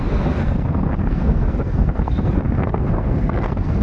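Wind buffeting the microphone: a loud, steady rumble strongest in the low end.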